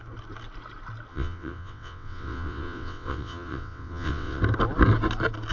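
Stand-up paddle strokes on calm sea: the paddle blade dipping and pulling through the water with splashes, and water washing along the hull of a BOTE Valhalla paddleboard. Several strokes, the loudest about four and a half seconds in, over a steady low rumble.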